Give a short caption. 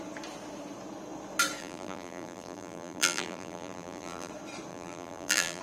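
A metal ladle clanking against a steel wok.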